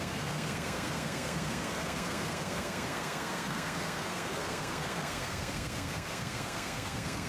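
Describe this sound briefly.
Summer rainstorm: heavy rain pouring down with strong wind gusting through the trees, a loud, steady rush.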